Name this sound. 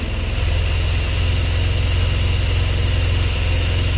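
motorcycle engine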